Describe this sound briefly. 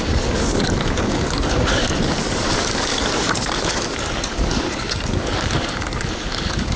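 Mountain bike rolling fast down a dirt and gravel trail: tyres crunching and rattling, the bike knocking over bumps, and wind buffeting the microphone.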